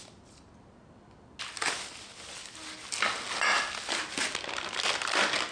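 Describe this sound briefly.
Plastic wrapping crinkling and being pulled off office-chair parts, with cardboard box handling, and knocks of the plastic parts against a tiled floor.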